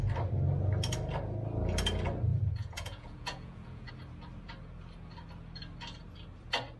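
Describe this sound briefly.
Hand-work noises of fitting a rubber bump stop into a rear coil spring.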